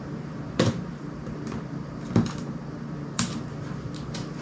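Small sharp clicks and snaps of a phone's parts being pried and handled during a teardown: three louder clicks among a few fainter ticks, over a low steady hum.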